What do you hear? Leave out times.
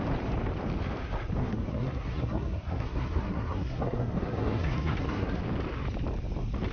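Wind rushing over the camera microphone of a downhill mountain bike at speed, with the rumble and irregular knocks of the bike rolling over rough trail.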